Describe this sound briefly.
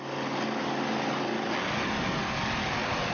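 Several monster truck engines running on the arena floor, a dense continuous mechanical noise.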